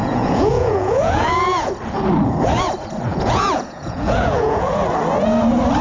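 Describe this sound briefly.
FPV quadcopter's four TMotor Veloce 2306.5 1950kv brushless motors spinning Gemfan props, heard from the onboard camera.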